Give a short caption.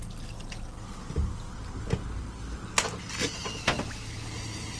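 Steady low hum of a boat motor holding the boat in place.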